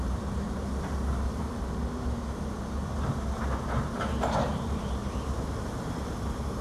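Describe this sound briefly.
Diesel engines of an excavator and dump trucks running steadily at a low rumble.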